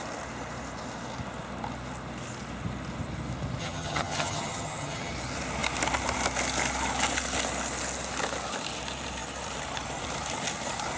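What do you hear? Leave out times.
Brushless electric RC short-course truck (HPI Flux Shot 4300KV motor) driving and accelerating. Its motor whine rises and falls with the throttle, over the crunch and spray of loose gravel under the tyres.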